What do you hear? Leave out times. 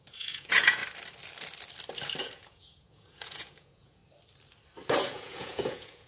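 Plastic wrapping and paper crinkling and rustling as the parts of a garage door opener kit are handled, broken by a few sharper knocks of metal parts.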